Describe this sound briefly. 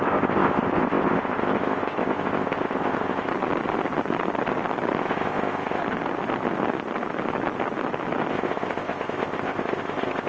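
Shallow, muddy floodwater rushing steadily over a gravel driveway.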